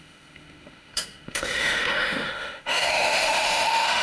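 A man breathing close to the microphone: a quieter breath, then a longer, louder breath out in the second half, as he braces himself before eating a spoonful of mayonnaise.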